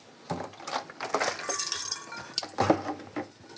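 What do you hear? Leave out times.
Stainless steel insulated food jar being scrubbed clean at the kitchen sink: irregular scrubbing swishes with metallic clinks and knocks as the jar and its lid are handled.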